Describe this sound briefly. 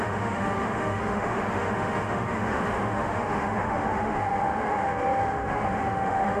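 Running sound inside a rubber-tyred Sapporo Municipal Subway 9000-series train with Hitachi IGBT drive, travelling through a tunnel: a steady loud roar.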